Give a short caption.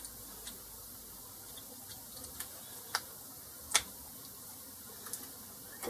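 Light clicks and knocks of small steel parts being handled, metal tapping on metal.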